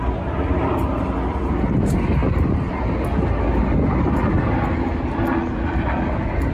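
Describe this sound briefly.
Steady low engine rumble of passing traffic, with a few short knocks now and then.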